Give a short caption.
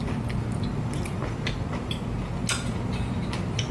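Close-up eating sounds: chewing mouthfuls of whelk spaghetti, with scattered sharp clicks of a metal fork and spoon against ceramic plates.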